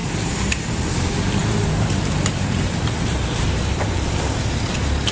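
Steady low engine rumble of road traffic and heavy equipment, growing a little louder about a second in, with a few faint clicks.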